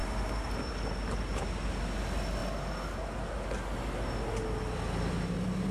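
Road traffic: cars and a pickup truck driving close past one after another, a steady rush of tyre and engine noise.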